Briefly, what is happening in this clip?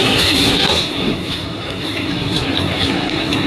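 Hands folding and pressing soft bread dough on a cling-wrap-covered worktop.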